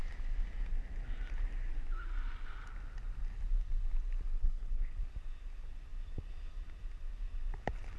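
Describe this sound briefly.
Wind buffeting a handheld action camera's microphone, a steady low rumble, with a few sharp clicks.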